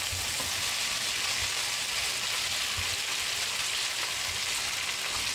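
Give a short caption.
Red pepper strips sizzling steadily in oil in a frying pan as they are stirred with a wooden spoon.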